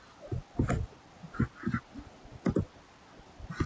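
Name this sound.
computer mouse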